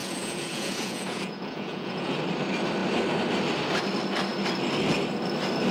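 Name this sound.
train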